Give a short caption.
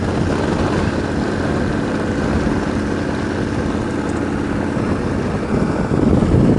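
Motorcycle engine running steadily while riding.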